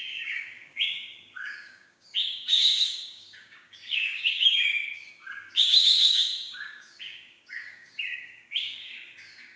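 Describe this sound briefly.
Red-whiskered bulbul singing, a continuous chattering run of short, quick whistled phrases, with a few louder, sharper notes among them.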